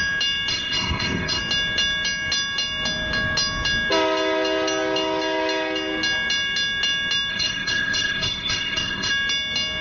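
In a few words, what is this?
crossing bell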